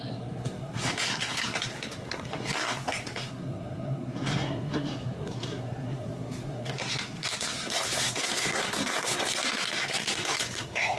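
Crinkly plastic snack bag of rice cakes being handled with scattered crackles and clicks, growing busier as the bag is cut open with scissors near the end.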